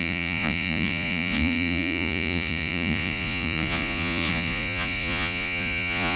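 Wood fire crackling in a fire pit, with scattered small pops, over a steady high trilling of crickets or other insects. A few short, low, held tones sound faintly now and then.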